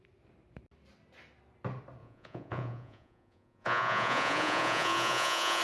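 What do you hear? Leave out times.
A few light knocks.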